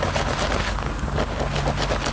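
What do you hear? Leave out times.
Wet squishing and squelching of hands squeezing and kneading thick soap lather in a basin of soapy water, with a steady stream of quick crackles from the foam and a few louder squelches.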